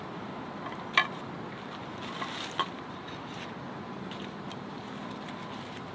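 Hands handling a wooden stick and a knife over leaf litter: a sharp wooden knock about half a second in, two lighter knocks a little later and scattered faint ticks, over a steady hiss.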